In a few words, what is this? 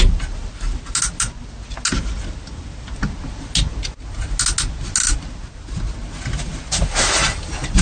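sandpaper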